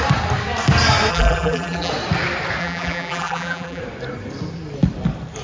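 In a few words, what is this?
volleyball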